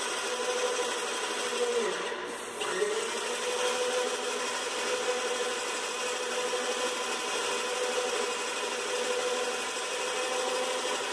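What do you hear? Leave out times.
Cetec SM10 airless paint sprayer's 750 W electric motor and pump running under load, a steady whine that wavers regularly, over the hiss of paint leaving the spray gun.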